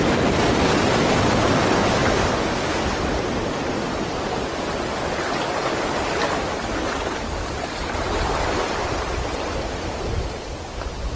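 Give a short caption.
Ocean surf.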